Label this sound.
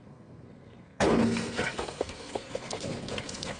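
explosion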